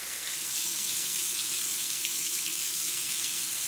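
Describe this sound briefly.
Steady sizzle of breaded chicken breasts frying in oil in a skillet, over a low hum.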